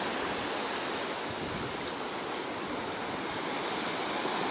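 Sea surf breaking and washing up a sandy beach: a steady rush of waves and foam.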